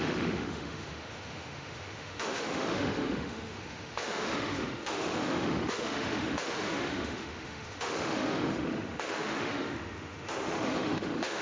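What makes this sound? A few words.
gunshot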